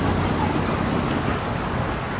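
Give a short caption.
Road traffic noise: the steady rumble and hiss of passing vehicles.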